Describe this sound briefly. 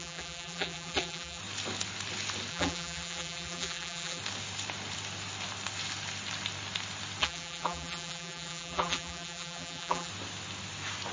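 Sliced onion and garlic sautéing in oil in a wok: a steady sizzle, broken by scattered scrapes and taps of a wooden spoon stirring against the pan.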